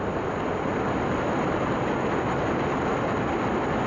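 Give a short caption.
Shallow mountain stream rushing over rocks: a steady, unbroken rush of water.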